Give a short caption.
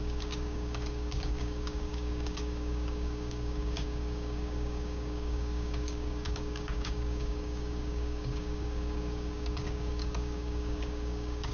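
Typing on a computer keyboard: irregular keystroke clicks with short pauses between bursts, over a steady low electrical hum.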